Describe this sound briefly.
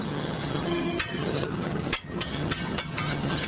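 Metal spatula scraping and clanking on a large iron tawa griddle, with irregular sharp knocks, over the steady sizzle of a watery egg gravy cooking on the hot plate.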